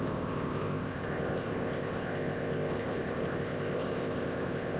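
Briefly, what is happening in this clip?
Powersmart DB8621SH lawn mower's 209cc four-stroke engine running steadily under mowing.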